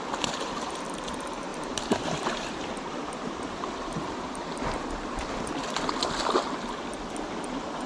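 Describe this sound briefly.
Steady rush of a small creek.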